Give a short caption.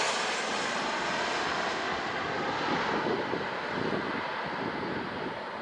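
Jet2 Boeing 737 airliner on final approach, passing low overhead with its landing gear down.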